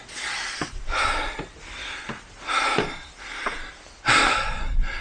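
A man breathing hard and fast, loud breaths in and out about once a second: out of breath after climbing many flights of stairs.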